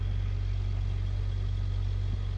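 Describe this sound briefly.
Boat engine running at a steady speed, a loud low drone that holds an even pitch throughout.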